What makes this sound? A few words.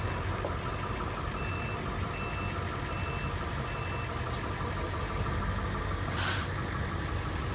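backup alarm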